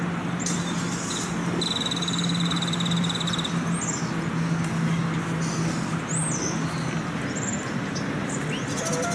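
Outdoor ambience: a steady low drone over rumbling background noise, with a few short high bird chirps.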